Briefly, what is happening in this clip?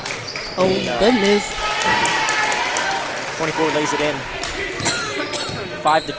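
Basketball game sounds in a gymnasium: a basketball dribbled on the hardwood court.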